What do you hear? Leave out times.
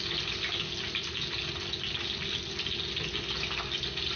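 Piece of dalag (snakehead fish) sizzling steadily as it fries in a hot pan, with a steady low hum underneath.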